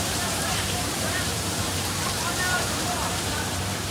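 Open-deck ambience: a steady, even hiss of outdoor noise with a low hum underneath and faint distant voices.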